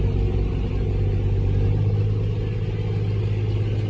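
A steady, deep rumbling drone: several low tones held at an even level, with nothing above them, in a sound bed laid under the footage.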